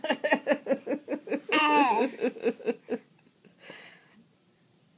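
A toddler laughing in a quick run of giggles for about three seconds, then a faint breath.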